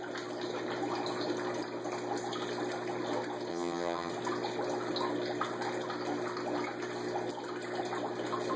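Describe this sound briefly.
Aquarium sponge filters driven by air, their airlift tubes bubbling and splashing water in a steady stream, over a steady low hum.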